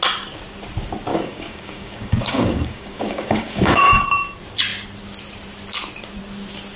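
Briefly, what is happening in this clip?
Close-up eating sounds of fried chicken wings being bitten and chewed.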